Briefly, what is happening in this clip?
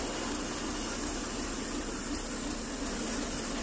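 A locomotive-hauled train rolling slowly past at close range: a T478.1 diesel locomotive's engine running as it goes by.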